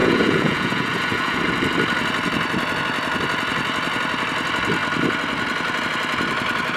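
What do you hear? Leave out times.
Single-cylinder diesel engine of a two-wheel walking tractor running steadily under load as it struggles through paddy mud.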